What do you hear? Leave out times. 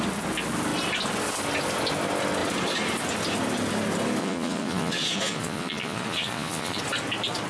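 Hot oil sizzling and crackling in a wok as a tofu-and-egg cake deep-fries.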